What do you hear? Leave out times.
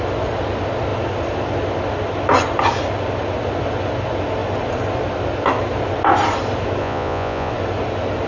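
Kitchen knife knocking on a wooden cutting board and a stainless steel bowl as diced imitation crab is scraped off the board into the bowl.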